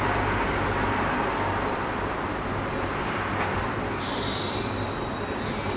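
Ambient outdoor background: a steady low hum with faint, thin, high bird calls over it, and a quick cluster of short chirps about five seconds in.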